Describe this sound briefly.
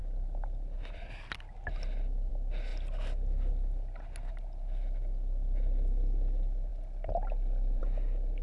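Muffled underwater sound through a submerged camera: a steady low rumble, with scattered clicks and knocks throughout.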